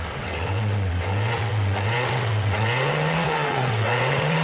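Warmed-up car engine, freshly rebuilt with three oil rings on each piston and no compression rings, revved up and down several times while parked, rising and falling in pitch.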